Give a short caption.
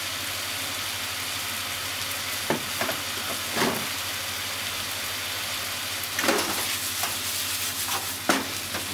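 Bean sprouts, carrot, green pepper and sliced pork sizzling in a frying pan as they are stir-fried with chopsticks: a steady frying hiss, broken by irregular clacks and scrapes of the chopsticks against the pan.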